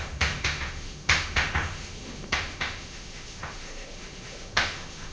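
Chalk writing on a chalkboard: a run of irregular sharp taps and short scratches as the chalk strikes and drags across the board.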